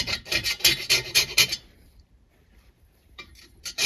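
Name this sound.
metal file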